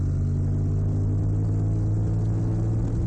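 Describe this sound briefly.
Yamaha MT-07 (FZ-07) 689 cc parallel-twin engine and exhaust under way at speed. It pulls harder with its pitch rising in steps.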